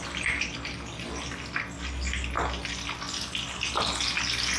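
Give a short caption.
Hot oil sizzling in a wok as tongkol fish and chilies fry, with a steady hiss and many scattered sharp crackles and pops.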